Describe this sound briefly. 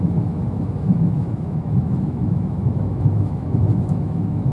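Running noise of a Class 43 HST (InterCity 125) train at speed, heard from inside a passenger coach: a steady deep rumble of wheels on the rails.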